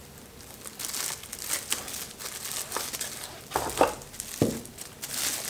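Plastic shrink-wrap film crinkling and tearing as it is pulled away from a shrink-wrap sealer bar after sealing, starting about a second in, with a few sharp knocks about four seconds in.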